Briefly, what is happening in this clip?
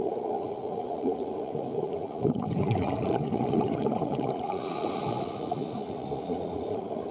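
Scuba diver breathing through a regulator underwater.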